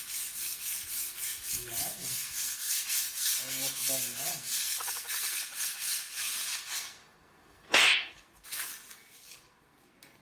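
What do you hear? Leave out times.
Sandpaper rubbed by hand over a painted wall in quick back-and-forth scraping strokes, scuffing off the old, peeling paint before repainting.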